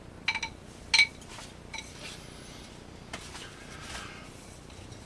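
Hard sticks of a nunchaku clinking and knocking together as they are lifted out of a container. There are a few sharp clinks with a brief ring, the loudest about half a second in, then fainter knocks.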